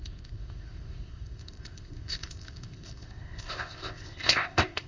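Clear plastic blister pack of a fire-starter fuel tablet crinkling and clicking in the hands as it is opened, with a louder cluster of clicks about four and a half seconds in.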